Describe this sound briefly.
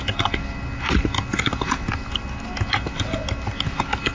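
Typing on a computer keyboard: a run of quiet, irregular key clicks, with a few louder strokes.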